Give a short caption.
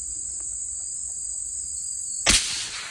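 Rustling through leaves and undergrowth.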